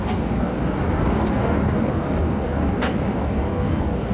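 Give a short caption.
Steady low drone of a large container ship's engines and machinery as it passes close by.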